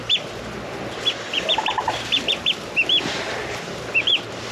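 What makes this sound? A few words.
turkey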